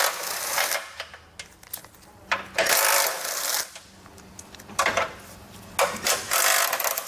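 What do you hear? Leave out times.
Cordless power tool running in short bursts, about eight in all, as it backs out the 13 mm bumper-beam bolts.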